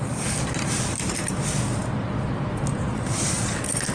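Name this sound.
plastic model parts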